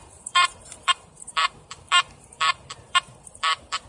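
Makro Multi Kruzer metal detector giving short, evenly repeated beeps, about two a second, as the coil is swung back and forth over a buried dime test target, in two-tone mode at 14 kHz.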